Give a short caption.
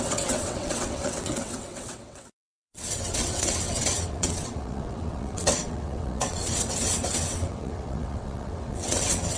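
A spoon stirring and scraping a custard in a small stainless steel saucepan, with light clinks against the pan.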